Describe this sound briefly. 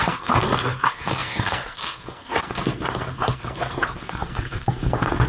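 Irregular rustling and short clicks of a diamond painting canvas being rolled up and handled on a wooden table.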